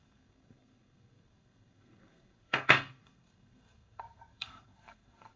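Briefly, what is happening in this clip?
Hand work on a vacuum cleaner motor.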